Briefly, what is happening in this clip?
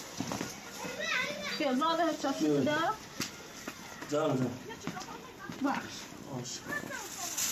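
Adults talking quietly while a baby and a toddler babble and squeal now and then.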